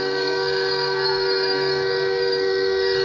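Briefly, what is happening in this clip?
Electric guitar feedback from the stage amplifiers: a steady, sustained drone of several held tones, left ringing through the amp stacks.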